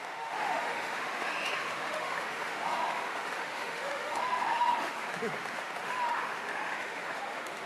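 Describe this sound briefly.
Large audience applauding and cheering, with shouts and whoops over the clapping.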